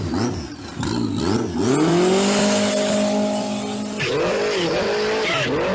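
Toyota 3S turbocharged inline-four engine in a jet boat being revved up and down, then climbing to a high, steady pitch under throttle with a rush of water spray, then its revs dipping and rising again.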